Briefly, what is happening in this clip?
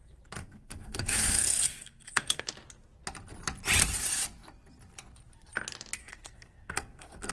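Cordless impact wrench hammering the lugs loose on a VW bus's rear wheel in about four short bursts, with metallic clinks of loosened lugs and the socket in between.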